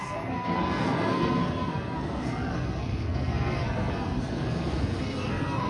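Sky Rush steel roller coaster train running on its track: a steady rumble and rush that swells about half a second in, with a high whine that comes in at the start and again near the end.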